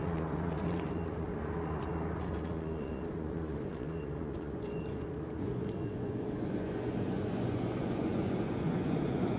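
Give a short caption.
Road traffic by a highway, with heavy trucks.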